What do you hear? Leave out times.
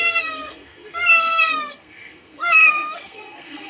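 A kitten meowing repeatedly.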